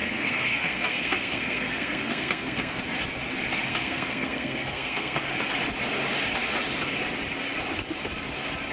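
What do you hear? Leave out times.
Class 52 'Western' diesel-hydraulic D1013's twin Maybach engines working under power, heard from an open window of the train it is hauling, with a steady loud rumble and wheels clicking over the rail joints.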